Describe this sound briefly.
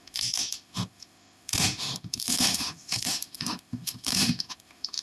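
Kitchen shears snipping and cracking through the shell of raw spiny lobster tails: a run of irregular clicks and crunches in short clusters, with brief pauses between cuts.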